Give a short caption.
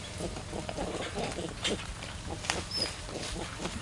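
Vervet monkeys calling in a troop.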